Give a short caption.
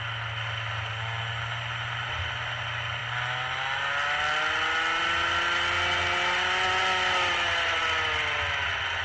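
Rotax Mini Max two-stroke kart engine running on track.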